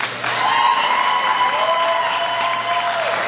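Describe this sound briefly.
Spectators applauding and cheering.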